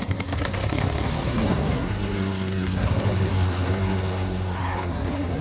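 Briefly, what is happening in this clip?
Small single-engine propeller plane flying past, its engine droning loudly and steadily.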